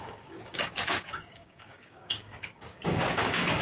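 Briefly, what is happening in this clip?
Two people eating khichuri with their hands: chewing and smacking mouth noises and fingers scraping food across plates. The sounds come as scattered clicks.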